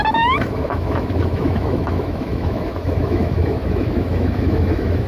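Wind buffeting the microphone, a steady low rumble throughout. A short high-pitched cry opens it, rising in pitch at its end.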